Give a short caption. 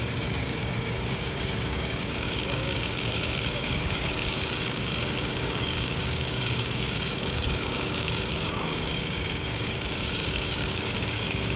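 Soft-wash spray of sodium hypochlorite and soap roof-wash mix, fed by a 7-gallon-per-minute pump, hissing steadily as the stream lands on asphalt shingles.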